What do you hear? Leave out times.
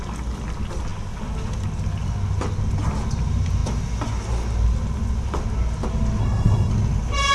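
Spatula stirring thick gravy in a nonstick pan, with scattered taps and scrapes against the pan over a steady low rumble.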